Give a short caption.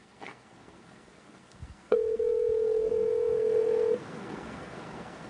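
Telephone ringback tone over a phone line: the called phone is ringing at the other end.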